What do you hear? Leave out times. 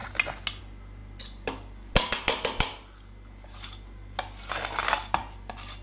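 Boiled chana dal being pressed and rubbed through a perforated steel sieve with the back of a steel bowl: metal scraping on metal in quick repeated strokes.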